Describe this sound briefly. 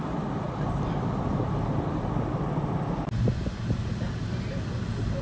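Road and wind noise of a moving car heard from inside the cabin.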